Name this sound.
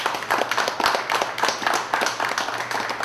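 applause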